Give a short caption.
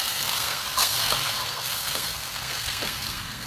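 Noodles, pork and vegetables sizzling in a wok as a metal spatula tosses them, with sharp clinks of the spatula against the wok.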